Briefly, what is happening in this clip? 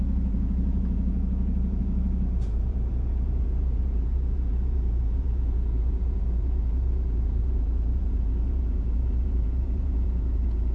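Diesel engine of a 2018 International LT625 semi truck tractor idling, heard from inside the cab as a steady low rumble.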